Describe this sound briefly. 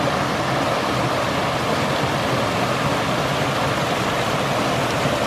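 Waterfall: water pouring and splashing in a steady, unbroken rush.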